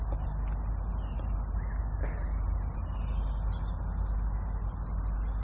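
Steady low outdoor background rumble with no distinct event, and a couple of faint high chirps.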